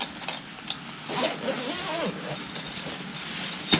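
Rustling of a nylon carp-fishing backpack being handled and its zippers worked, with small scattered clicks. A short wavering pitched sound comes about one and a half seconds in, and a sharp click near the end.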